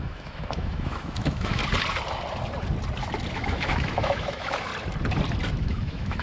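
Wind buffeting the microphone aboard a fishing boat, a steady gusting rumble with a few small clicks and knocks scattered through it.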